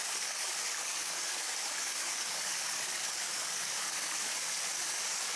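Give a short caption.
A small waterfall, about ten metres high, pouring as a narrow cascade over sloping rock into a pool: a steady rush and splash of falling water.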